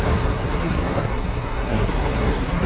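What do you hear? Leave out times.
Yamaha FZ1 inline-four motorcycle engine running while riding, under steady wind and road noise.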